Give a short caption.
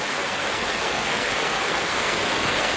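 Water rushing down a small cascade over a sloping stone spillway: a steady, even hiss of running water that fades in slowly and grows louder through most of the stretch.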